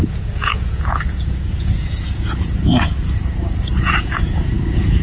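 Long-tailed macaque biting and chewing an ear of corn on the cob: scattered short crisp clicks of kernels cracking between the teeth, with one brief low monkey call about three seconds in, over a steady low rumble.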